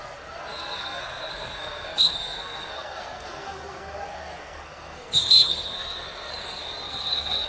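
Two short, sharp whistle blasts, about three seconds apart, with a fainter steady high whistle tone held beneath them. Behind them is the babble of voices in a busy wrestling hall.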